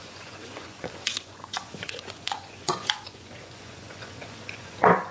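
Close-miked chewing and small mouth and utensil clicks of people eating rice and meatballs. About five seconds in, one sharp clink with a short ring, the loudest sound, as a drinking glass is set down on the table.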